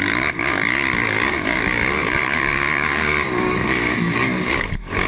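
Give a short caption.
Honda TRX450R quad's single-cylinder four-stroke engine racing on a motocross track, revs rising and falling through the gears.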